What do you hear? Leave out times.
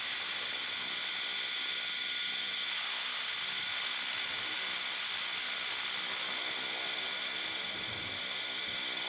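Radio-controlled helicopter's motor and rotors heard from the camera on board: a loud, steady whine with several high steady tones, shifting in tone as it flies.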